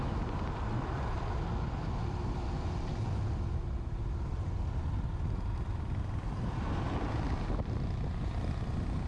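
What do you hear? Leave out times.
A motorcycle riding along at steady speed, heard from on the bike: a continuous low engine drone mixed with road and air rush.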